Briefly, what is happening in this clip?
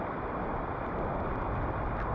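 Loud, steady roar of a swollen stream rushing over flat rock ledges in a broad, shallow cascade.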